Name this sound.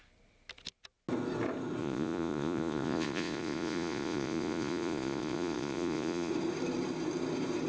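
drill press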